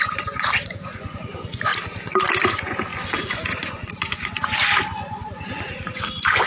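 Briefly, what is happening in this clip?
Hands splashing and sloshing in shallow muddy water while grabbing at fish, in irregular splashes.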